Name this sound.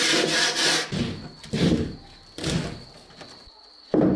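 wire brush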